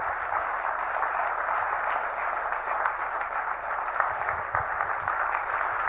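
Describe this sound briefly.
Audience applauding.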